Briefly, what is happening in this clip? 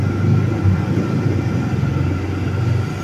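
National F-EY149 56-inch industrial ceiling fan running at speed.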